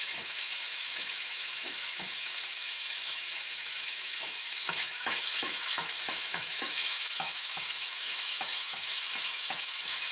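Small bits of ham fat sizzling as they render in a hot stainless steel sauté pan. From about halfway through, a wooden spatula scrapes and taps against the pan as the pieces are stirred.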